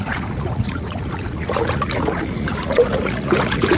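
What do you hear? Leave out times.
Shallow seawater sloshing and dripping as a net fish trap is handled and lifted out of the water.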